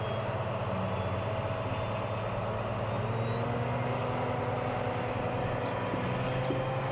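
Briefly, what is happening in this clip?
DR V100-class diesel-hydraulic locomotive hauling a rake of passenger coaches away from a stop.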